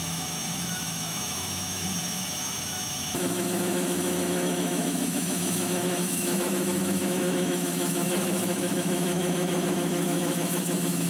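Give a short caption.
Metal lathe running and cutting a large round metal part, the steady machine hum changing abruptly several times.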